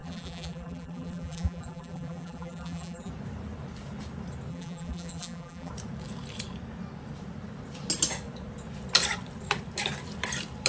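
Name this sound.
pouring water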